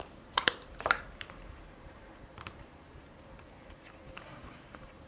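Plastic Play-Doh tub being opened: a few sharp clicks about half a second in as the lid comes off, then faint handling sounds as the dough is pulled out.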